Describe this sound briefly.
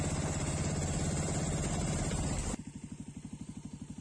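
Motorcycle engine running steadily under way, with a steady rush of road and wind noise.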